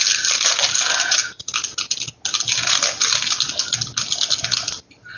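Small clear plastic packaging bag crinkling in the hands, a dense run of crackles that stops about five seconds in.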